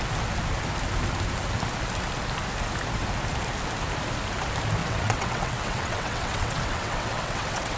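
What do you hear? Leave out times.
Steady rain falling.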